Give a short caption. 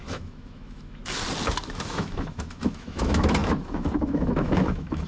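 Garbage truck at work.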